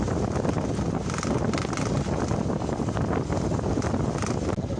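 Wind buffeting the microphone on a moving motorcycle, with the motorcycle engine running underneath. Near the end the sound cuts abruptly to a duller, quieter rush.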